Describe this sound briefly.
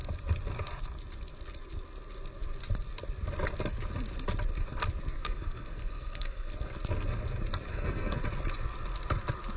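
Underwater sound picked up by a camera on the seabed: a steady low rumble and hiss of moving water with many scattered sharp clicks.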